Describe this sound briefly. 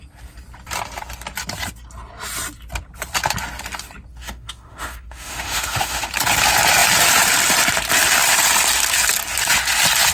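Eating a gyro sandwich: chewing, with scattered crinkles of its paper wrapper.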